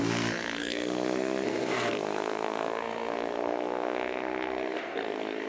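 Motorcycle engine running at a steady note, with a few short pitch sweeps as bikes pass.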